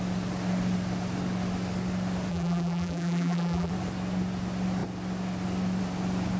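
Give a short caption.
The twin Mercruiser 7.4-litre MPI V8 inboard engines of a 34-foot cruiser run steadily with the boat on plane, a constant low engine drone under the rush of the wake and wind on the microphone.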